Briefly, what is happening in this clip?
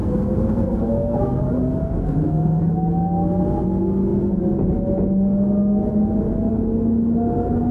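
JR Shikoku 7000 series electric train heard from on board: the unrenewed car's Hitachi GTO-VVVF inverter and traction motors give several whining tones that climb in pitch together as the train accelerates, over the steady rumble of wheels on rail.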